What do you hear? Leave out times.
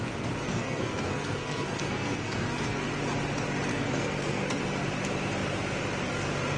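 Tractor engine running steadily under load, driving a Jaylor 5350 vertical TMR mixer and its side discharge conveyor as the wagon unloads a heifer ration, with a continuous rapid clatter from the conveyor and falling feed.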